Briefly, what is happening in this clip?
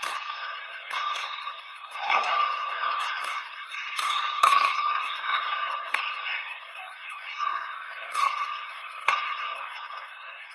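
Pickleball rally.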